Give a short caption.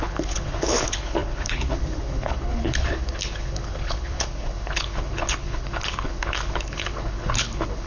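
Close-miked chewing of rice and egg curry eaten by hand, with many short wet smacks and clicks of the mouth, along with fingers mixing wet rice on a steel plate.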